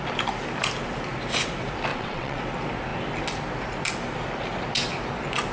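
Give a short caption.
A person chewing beef teriyaki close to the microphone, with irregular wet mouth clicks and smacks.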